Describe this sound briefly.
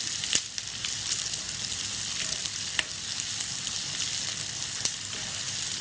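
Sliced onions sizzling steadily as they fry and soften in hot oil in a pan, stirred with a spoon. A few sharp clicks sound now and then.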